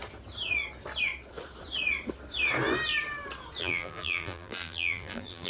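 A cat meowing over and over, short falling cries about twice a second, with one longer, lower meow about halfway through.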